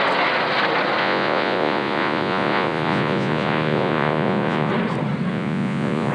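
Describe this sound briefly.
Two Sukhoi Su-27 fighters flying a close-formation display pass, their twin turbofan engines making a steady jet noise.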